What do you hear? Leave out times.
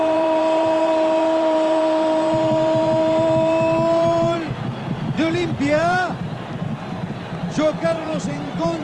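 A sports commentator's goal call.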